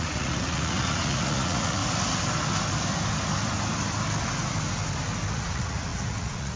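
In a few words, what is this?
background rumble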